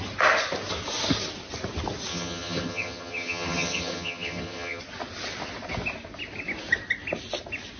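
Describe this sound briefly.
Ducklings and a gosling peeping in short, high, rapid runs.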